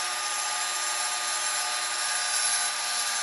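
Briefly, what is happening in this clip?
Wet tile saw running, its diamond blade grinding into a glass liquor bottle that is turned by hand against it: a steady motor whine under a gritty, hissing grind that rises and eases a little as the bottle turns.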